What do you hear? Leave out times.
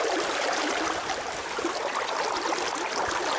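River current running steadily, a continuous wash of moving water.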